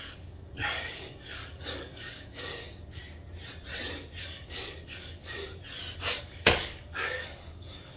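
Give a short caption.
A man breathing hard and fast in short, rhythmic gasps, out of breath from a hard exercise set.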